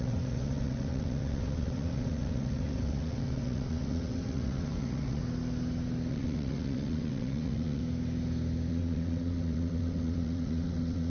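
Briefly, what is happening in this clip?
Light aircraft's piston engine and propeller droning steadily, heard from inside the cockpit.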